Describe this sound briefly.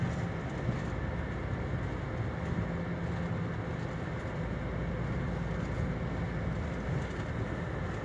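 Steady drone of an intercity bus under way, heard from inside the passenger cabin: a low engine hum over road and tyre noise.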